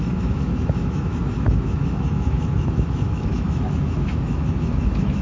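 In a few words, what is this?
background noise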